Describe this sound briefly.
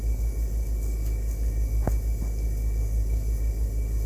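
A steady low rumble.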